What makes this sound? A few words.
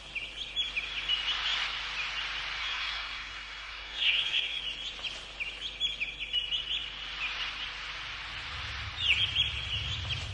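bird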